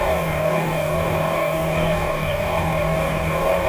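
Steady background hum with a few unchanging held tones, with no other sound standing out.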